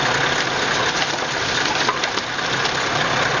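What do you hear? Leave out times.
Scania 144G 460's V8 diesel running steadily as its hooklift tips the container, with a continuous clatter of split firewood sliding and tumbling out of the tipped container.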